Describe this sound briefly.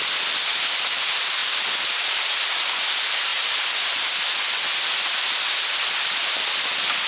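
Gas camp stove burner hissing steadily under a pot of water being brought to the boil.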